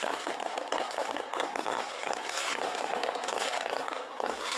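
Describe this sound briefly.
Fireworks display: aerial shells bursting in quick succession over a dense crackle of many small pops.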